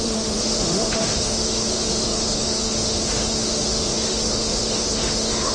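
Steady high-pitched drone of summer insects, with a low hum of several steady tones beneath it that cuts off just before the end.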